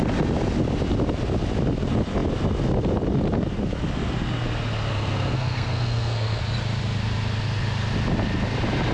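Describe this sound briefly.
Wind rushing over the microphone of a moving motorcycle, a loud steady roar throughout.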